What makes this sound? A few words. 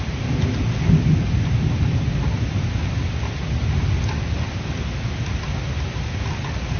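rain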